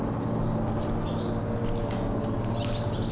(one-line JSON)
{"title": "Ptuj, Slovenia - with clogs, up and down the street", "date": "2014-07-29 19:35:00", "description": "street and yard ambience, walk, clogs, birds ...", "latitude": "46.42", "longitude": "15.87", "altitude": "228", "timezone": "Europe/Ljubljana"}